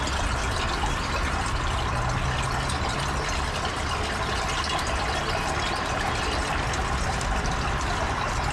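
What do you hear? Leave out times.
Water running and trickling from a hose into an open sewer cleanout pipe filled to the brim for a sewer leak test.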